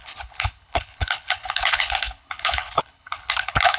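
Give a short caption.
Buttons and sticks of a wired game controller clicking, mashed rapidly in irregular bursts with short pauses between.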